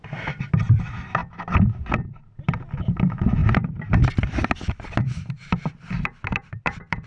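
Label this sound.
wind noise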